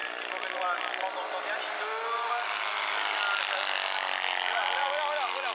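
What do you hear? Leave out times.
Racing buggy engines running and revving around a dirt track, with rising and falling pitch sweeps as the buggies accelerate and pass. A public-address voice is mixed in.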